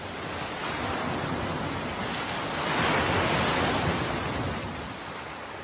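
A rush of surf like a single ocean wave, swelling to a peak about two and a half seconds in and then fading away.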